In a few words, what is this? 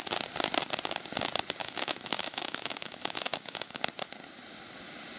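firework fountain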